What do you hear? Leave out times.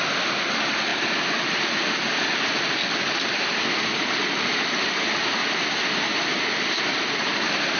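Shallow river water running over rocks: a steady rushing.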